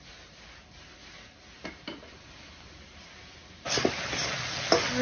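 Low background with a couple of faint clicks, then about four seconds in, loud frying starts abruptly: cabbage and cured pork sizzling in a wok as a metal spatula stirs and scrapes it, clicking against the pan.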